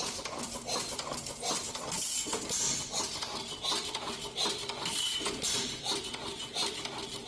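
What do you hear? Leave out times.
Fairbanks-Morse 6 hp Type H hit-and-miss engine running on propane.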